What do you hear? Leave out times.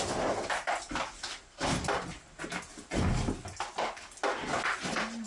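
Scattered knocks and clatter of things being handled.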